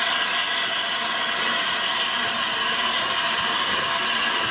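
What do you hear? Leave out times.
Steam locomotive Flying Scotsman hissing steam loudly and steadily while standing.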